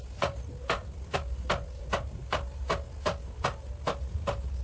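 Hand-cranked manual pipe roller clicking in a steady rhythm, about two and a half clicks a second, as its crank is turned to roll a galvanized steel tube into a curve. The clicking fades out about four and a half seconds in.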